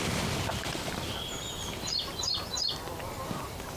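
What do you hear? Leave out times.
Birds chirping faintly.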